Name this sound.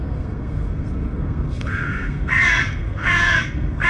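crow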